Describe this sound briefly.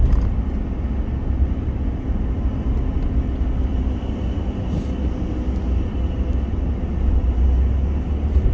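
Steady low rumble of a car driving slowly, heard from inside the cabin, with a faint engine hum and a few light clicks.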